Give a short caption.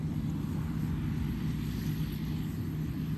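Rice combine harvesters' diesel engines and threshers running steadily as they cut, a low drone with a constant hum that does not change.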